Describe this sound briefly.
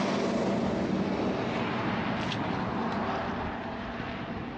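A passing vehicle.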